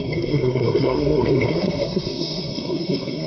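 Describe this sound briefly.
Scuba diver's regulator heard underwater.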